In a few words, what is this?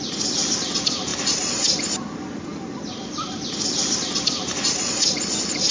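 birds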